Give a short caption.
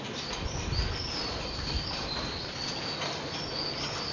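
Dairy barn ambience: Holstein cows milling and shuffling on concrete in a holding yard, with low knocks and rumbles.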